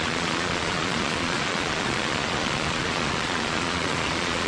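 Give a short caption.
Small creek cascading over rocks.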